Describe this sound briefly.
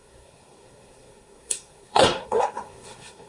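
Small metal scissors snipping through yarn.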